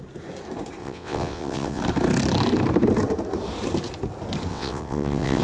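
Skateboard wheels rolling over a wooden pump track's ramps, a steady rumble that grows louder about one and a half seconds in.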